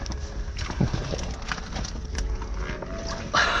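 Handling noise from an insulated fish bag being opened and a large longtail tuna pulled out of it: scattered light rustles and knocks over a low steady rumble.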